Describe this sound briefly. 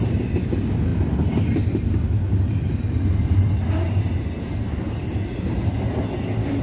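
Double-stack intermodal freight train cars rolling past close by: a steady heavy rumble of steel wheels on rail.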